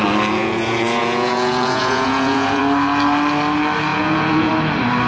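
C6 Corvette Grand Sport's cammed LS3 V8, with headers and Borla exhaust, pulling hard at full throttle down a drag strip. The pitch climbs steadily through a gear, then drops at an upshift about five seconds in.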